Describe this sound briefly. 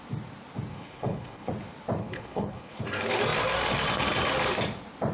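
Domestic electric sewing machine stitching trim onto fabric.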